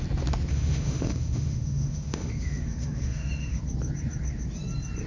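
Newborn kittens giving short, high, faint mews, about three seconds in and again near the end, over a steady low rumble and a fast, even high ticking.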